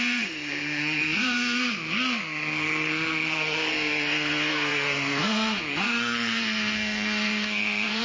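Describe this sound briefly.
Nitro engine of a Traxxas T-Maxx RC monster truck revving up and down over and over as it is driven.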